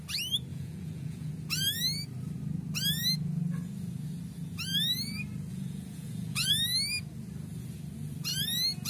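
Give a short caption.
Male canary calling 'cuit cuit'.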